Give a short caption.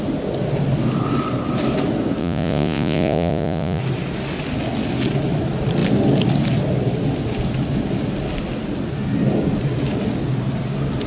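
A small fire of burning tissues under a pile of thin, iced-over twigs.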